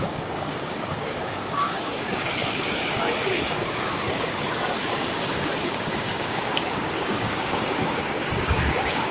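Steady rush of floodwater pouring over the tank's spillway, with a couple of low thumps near the end.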